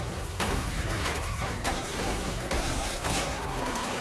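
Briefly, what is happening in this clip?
A vehicle blowing up and crashing.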